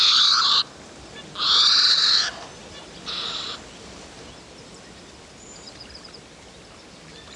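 Three harsh, hoarse calls from a heron's nest with chicks at feeding time. The first two last nearly a second each and the third is shorter, ending about four seconds in. A few faint high chirps follow.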